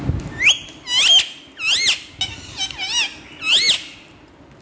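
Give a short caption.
Indian ringneck parakeet calling.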